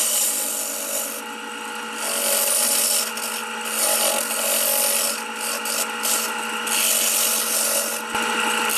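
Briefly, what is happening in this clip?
Grizzly wood lathe running with a steady motor hum while a turning tool cuts into a spinning aromatic cedar bowl blank. The cut is a hissing scrape that swells and fades with each pass.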